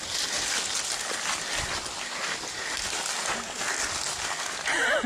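Mountain bike riding over a dirt trail covered in dry leaves: steady tyre noise on the ground with scattered clicks and knocks from the bike rattling over bumps. A voice calls out near the end.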